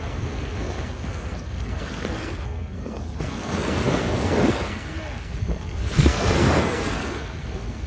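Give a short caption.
Small waves breaking and washing up on a sandy beach.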